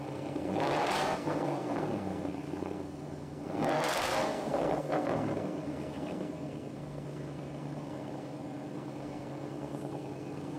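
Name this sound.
car exhaust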